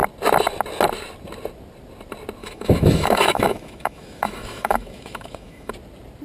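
Handling noise from a small action camera on the ground: knocks and clicks, then a louder rushing scrape about two and a half seconds in as the camera is tilted and turned.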